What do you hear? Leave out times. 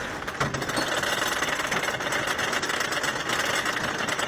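Wooden roller coaster's chain lift hauling the train up the lift hill: a steady, rapid mechanical clatter of chain and anti-rollback dogs.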